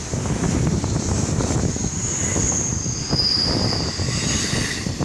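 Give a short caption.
Double-stack container freight train rolling past on the rails, a steady low rumble of wheels and cars with scattered knocks.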